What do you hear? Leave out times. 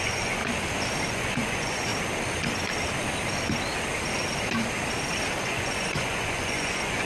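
Sharp chopping strikes of a hand tool against the base and roots of a tree stump being grubbed out.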